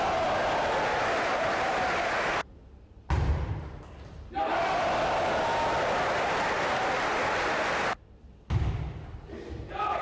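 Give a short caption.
Spectators in a sports hall clapping and cheering in three long loud bursts as table tennis points are won. In the short gaps between them come the clicks and bounces of the celluloid ball on table and bats.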